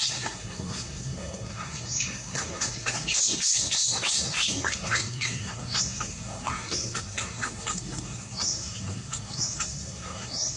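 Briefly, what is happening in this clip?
Infant macaque crying with high-pitched squeaks and squeals in bursts.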